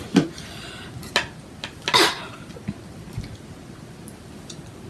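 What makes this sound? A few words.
tableware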